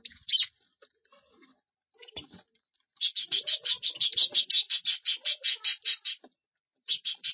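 Budgerigars calling. A single short chirp comes under half a second in. Then a rapid, evenly repeated series of sharp high chirps, about seven a second, runs for about three seconds, breaks off, and starts again near the end.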